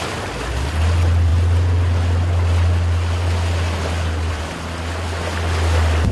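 Rushing, splashing floodwater heard from a boat moving across it, over a steady low rumble that cuts off abruptly near the end.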